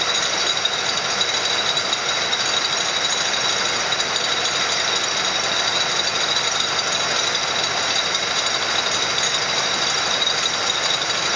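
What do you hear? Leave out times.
Rotary beer bottle filler running at maximum speed: a dense, unbroken rattle of glass bottles moving through the machine, with a steady high whine over it.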